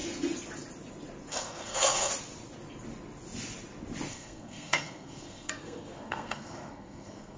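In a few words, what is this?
tap water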